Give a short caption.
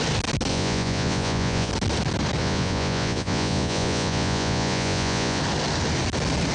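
Steady, loud wind rush on the microphone of a vehicle travelling along a road, mixed with the vehicle's running noise.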